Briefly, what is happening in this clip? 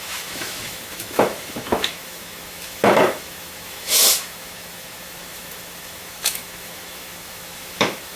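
Wire cutters snipping the conductor ends of a heavy 30-amp cord, with clicks and knocks of the plastic plug and tools being handled.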